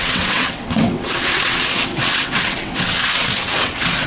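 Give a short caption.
Plastic cling film crinkling and rustling as a wrapped roll is rolled back and forth under the hands on a stone countertop.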